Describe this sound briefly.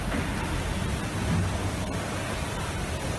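Cardboard laminating machine running in a factory: a steady hiss with a low rumble that swells and fades.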